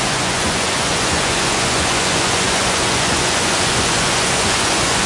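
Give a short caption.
Triple Falls in flood: a steady, dense rush of fast-moving water with no break.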